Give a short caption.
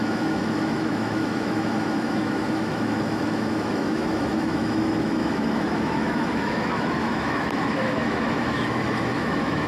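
Steady cabin drone of a Boeing 747 taxiing on the ground, its engines at low power, with a faint high whine over the hum.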